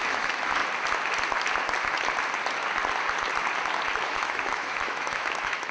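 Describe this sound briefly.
Audience applauding.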